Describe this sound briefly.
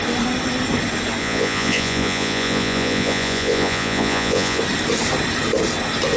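A metal spoon scrapes and clicks against a large metal pot while stirring rice frying in it, over a steady hiss of the frying. The rice has been soaked and drained first so the grains stay separate.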